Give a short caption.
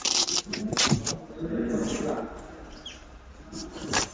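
Rustling, scraping and knocking of a car's felt-covered cargo floor board and boot carpet being lifted and moved by hand.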